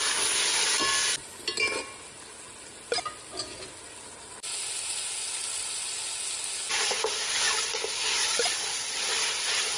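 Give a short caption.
Masala of onions, tomato and chillies frying and sizzling in oil in an aluminium pot. A metal slotted spoon scrapes and knocks against the pot as it is stirred.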